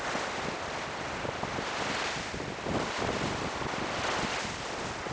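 Surf washing onto a sandy beach in rising and falling swells, with wind buffeting the microphone.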